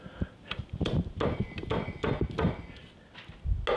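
Chef's knife chopping garlic on a wooden cutting board: separate knocks of the blade on the board, then after a short pause near the end a quick, even run of about five strikes a second as the garlic is minced.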